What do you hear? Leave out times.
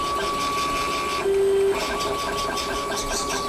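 3D printer's stepper motors whining steadily as the print head moves over the bed, a steady high note over a lower one.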